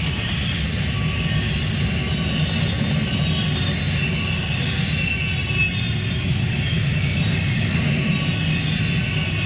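Double-stack intermodal freight cars rolling past at speed: a steady rumble of steel wheels on the rail, with a thin, wavering high squeal from the wheels over it.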